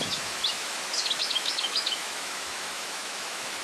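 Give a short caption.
Steady, even outdoor hiss of natural ambience.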